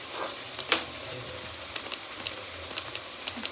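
Onions frying in hot oil in a pan: a steady sizzle with small scattered pops and crackles, and one sharp clink about a second in.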